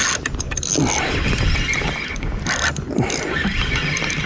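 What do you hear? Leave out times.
Fishing reel being cranked against a biting fish, its gears clicking and whirring, with a few short falling squeaks.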